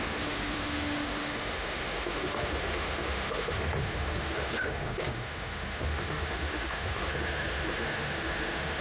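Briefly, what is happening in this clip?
Hanwha XP12S CNC Swiss-type lathe running, with a steady hiss of coolant spraying and a mechanical hum.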